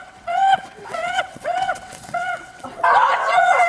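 Repeated honking calls, about two a second, each briefly rising and falling in pitch, thickening into an overlapping jumble of calls in the last second.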